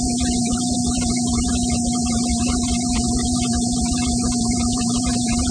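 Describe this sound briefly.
Steady electrical hum: one constant low tone with a fainter higher one, over a background hiss.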